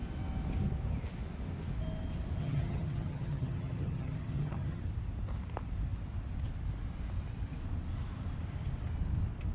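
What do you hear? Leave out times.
Crab legs sizzling on a gas-fired grill.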